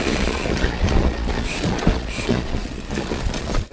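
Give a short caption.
Mountain bike rattling over wet rocks and roots, with a run of irregular knocks and clatter from the wheels and frame under a steady rumble.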